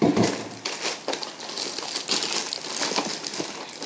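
Clear plastic wrapping on a headphone box crinkling and rustling as the box is handled and unwrapped, with a thump about a quarter second in.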